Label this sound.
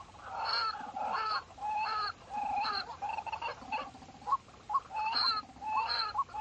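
animal call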